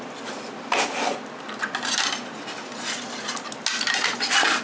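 Hard plastic clicks and rubbing as a Razer Mamba wireless mouse is worked off its clear plastic display pedestal and handled, with sharp clicks about a second in and a cluster around four seconds in.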